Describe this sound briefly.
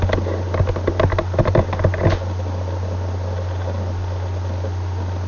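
Steady low hum.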